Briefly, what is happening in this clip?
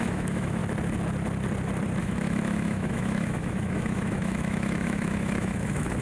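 Go-kart engine running hard under race throttle, heard close from an onboard camera on the kart; its steady drone dips and recovers slightly a few times as the kart goes through the turns.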